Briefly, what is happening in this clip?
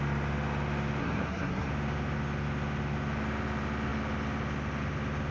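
Air-cooled Deutz F4L912 four-cylinder diesel engine of an Otokar M-2000 minibus running noisily under way, heard from inside the cab. Its note holds steady.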